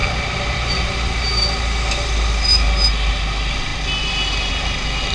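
A motorcycle riding in city traffic: its engine running under a steady low rumble of wind and road noise, with a few brief high-pitched tones partway through.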